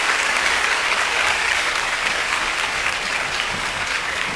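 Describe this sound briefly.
Audience applauding, the applause gradually dying down.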